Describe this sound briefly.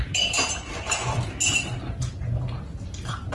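Light clinks and scrapes of tableware: a metal spoon against a mug and a small stainless steel bowl. They come in scattered clusters.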